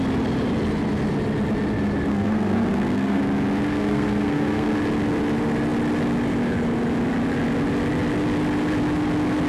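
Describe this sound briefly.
Snowmobile engine running loud under way on a trail, its pitch rising and falling with the throttle.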